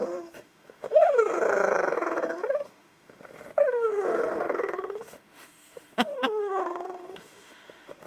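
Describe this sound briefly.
A golden retriever vocalizing in a run of about five drawn-out whines and groans, the later ones shorter and falling in pitch. The dog is fussing for its ball.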